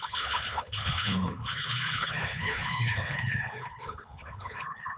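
Flock of young gamefowl chickens clucking and calling, with a rooster crowing.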